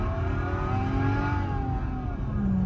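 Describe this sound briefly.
Simulated engine sound from a plug-in sound generator played through a Renault Clio 4's speakers at full volume, its pitch rising with the revs as the car accelerates.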